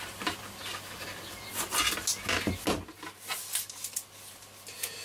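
Hands handling a cloth-covered radio panel while double-sided tape is put on it: rustling, with a cluster of sharp taps and knocks about two to three seconds in.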